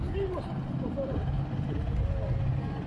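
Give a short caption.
A boat's engine running with a low, steady hum at sea, under the background chatter of people talking.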